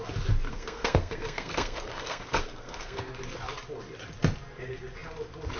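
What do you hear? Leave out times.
A cardboard box of hockey cards being opened and its foil-wrapped packs pulled out and stacked, with crinkling and rustling and a string of sharp taps and clicks.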